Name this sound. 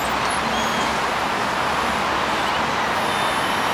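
traffic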